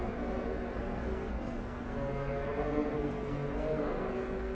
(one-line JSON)
{"title": "Alexanderplatz, Tunnel under s-bahn track - Tunnel under s-bahn track", "date": "2010-02-02 13:07:00", "description": "(Pipes, someone playing something, binaurals)", "latitude": "52.52", "longitude": "13.41", "altitude": "41", "timezone": "Europe/Berlin"}